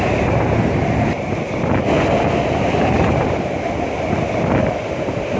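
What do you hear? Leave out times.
Strong, gusting typhoon wind with wind rumble on the microphone.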